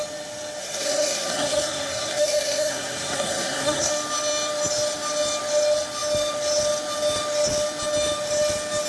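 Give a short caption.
CNC router spindle running with a steady, high whine while its router bit cuts into a wooden panel. Over the whine, the noise of the cutting rises and falls as the bit moves through the wood.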